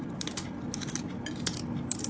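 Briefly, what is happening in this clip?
Knife chopping cabbage on a plate: faint, irregular sharp clicks of the blade slicing and tapping the plate, over a faint steady hum.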